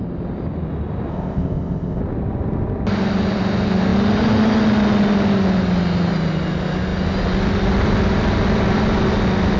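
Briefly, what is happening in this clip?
DJI drone's motors and propellers humming steadily in flight, heard from the drone itself, the pitch wavering a little.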